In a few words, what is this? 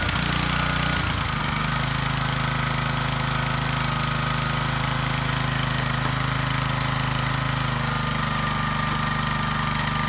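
tiller engine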